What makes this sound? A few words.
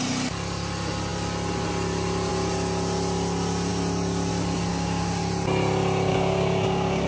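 truck engine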